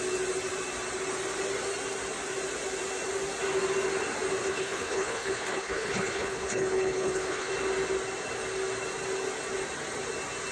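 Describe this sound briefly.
A motor-driven machine running steadily: a constant hum over an even hiss.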